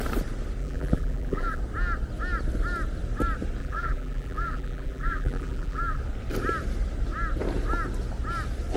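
A bird giving a faint honking call over and over, about twice a second, over near silence.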